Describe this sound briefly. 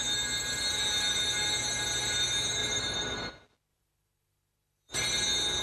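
Cluster of small brass altar (sanctus) bells shaken in a continuous ring at the elevation of the host during the consecration.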